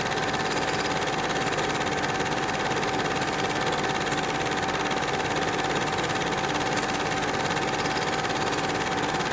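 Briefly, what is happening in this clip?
Film projector running steadily: an even mechanical whir with a constant hum-like tone and no change throughout.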